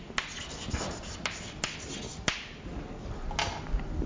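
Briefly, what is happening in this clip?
Writing on a board: irregular sharp taps with short scratching strokes between them.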